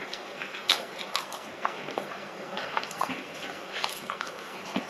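Close-up chewing and biting of soft baked fatayer bread: faint, wet mouth clicks and smacks, with the sharpest click about a second in.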